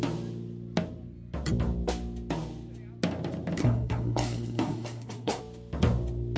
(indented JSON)
{
  "title": "Borov gozdicek, Nova Gorica, Slovenia - Koncert, Trio slučaj",
  "date": "2017-06-22 19:45:00",
  "description": "Trio Slučaj sestavljajo Urban Kušar, Francesco Ivone in Matjaž Bajc.",
  "latitude": "45.96",
  "longitude": "13.65",
  "altitude": "108",
  "timezone": "Europe/Ljubljana"
}